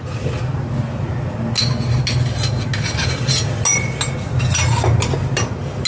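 Light metal clinks of a steel spoon tapping and scraping against a brass sev-press (gathiya machine) cylinder as its inside is oiled: several separate taps spread through, some with a short bright ring. A faint low hum runs underneath.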